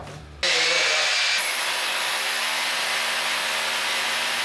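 Electric power drill running continuously under load, drilling overhead into the ceiling to fix the garage door's track. It starts abruptly just over half a second in, with a high whine joining about a second later.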